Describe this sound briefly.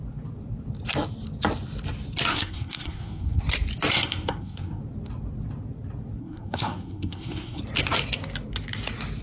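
Strips of double-sided tape being pulled and torn from a hand dispenser and pressed onto a small folded photo page, with paper handling. About a dozen short crackles and clicks come at irregular intervals.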